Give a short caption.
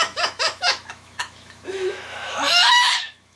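Cockatoo mimicking human laughter: a quick run of about six 'ha' notes.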